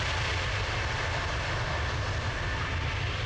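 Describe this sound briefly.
Airbus A320neo's twin turbofan engines spooling up to take-off thrust.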